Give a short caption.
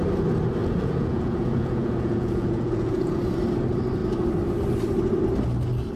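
Motor vehicle running steadily.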